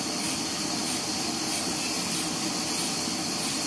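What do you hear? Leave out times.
Horizontal bandsaw mill running with its blade cutting lengthwise through a neem log: a steady, unbroken sawing noise.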